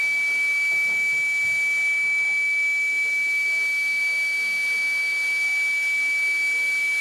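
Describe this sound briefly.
A Victorian Railways R class steam locomotive letting off steam on the turntable.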